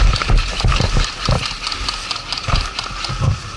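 Running footsteps on dry grass and dirt, heard from a head-mounted camera: a quick, uneven series of thuds, louder in the first half and easing off toward the end as the runner slows.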